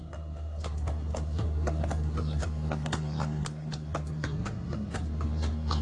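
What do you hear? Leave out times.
Horse's hooves clip-clopping, many quick irregular knocks, over a steady low hum.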